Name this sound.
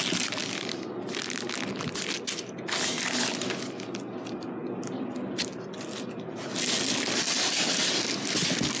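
plastic wrapping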